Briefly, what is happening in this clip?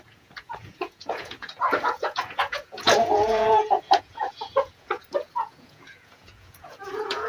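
Flock of chickens, black Australorps among them, clucking as they feed, in many short calls.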